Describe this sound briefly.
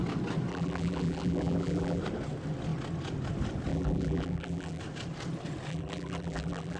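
A Downeast Boats Northern Bay 36 cruiser's engine running at low speed, a steady low rumble, under a haze of water and wind noise.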